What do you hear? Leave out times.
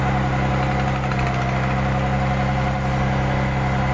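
Fishing boat's engine running steadily with an even hum.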